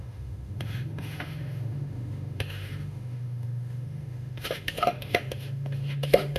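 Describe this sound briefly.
Rubber spatula scraping cheesecake batter out of a mixing bowl into a glass cake dish.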